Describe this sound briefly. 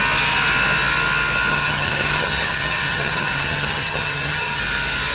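Standing Bosnian class 83 narrow-gauge steam locomotive 83-180, built 1946 by Đuro Đaković, hissing steam steadily.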